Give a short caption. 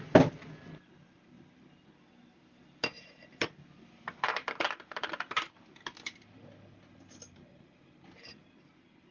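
Glassware and dishes handled on a kitchen counter.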